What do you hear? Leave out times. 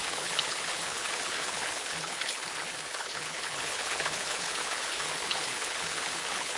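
Steady rainfall: an even hiss of rain with scattered sharp drop ticks.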